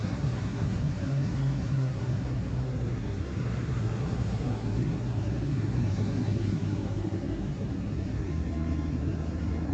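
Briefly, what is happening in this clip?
Steady low rumble of road traffic, engine drone rising and falling slightly as vehicles pass.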